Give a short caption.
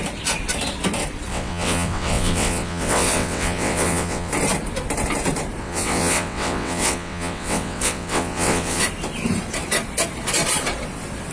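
Multi-stage scissor jack cranked by hand through an extension bar with a universal joint, its drive screw and levers clicking and squeaking in a rapid, irregular stream as it lifts the weight of a vehicle.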